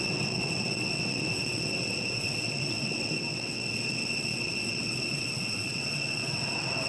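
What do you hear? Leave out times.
Steady chorus of insects, a continuous high-pitched drone of several even tones.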